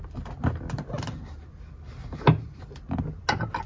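Small clicks and knocks of a LeeKooLuu wireless camera being fitted by hand onto its metal mounting bracket, with a sharper knock about two and a half seconds in and a quick cluster of clicks near the end.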